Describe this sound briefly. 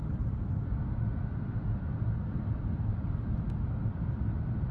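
Cabin noise by the wing of an Airbus A350-900: a steady rumble of airflow and its Rolls-Royce Trent XWB engines on final approach.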